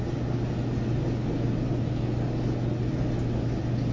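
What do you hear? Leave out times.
A steady mechanical hum with a low drone, unchanging throughout.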